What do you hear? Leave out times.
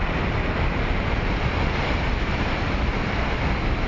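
Wind rush and the steady whine of a Bixler 2 RC plane's electric motor and pusher propeller, heard through the onboard key-fob camera's microphone, with the motor note dipping a few times as the throttle eases.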